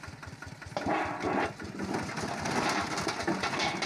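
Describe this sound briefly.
Small engine driving a grinder that crunches up cassava, running steadily with continuous grinding.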